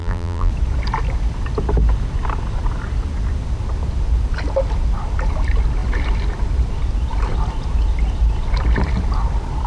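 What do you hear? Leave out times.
Kayak paddle strokes dipping into the river.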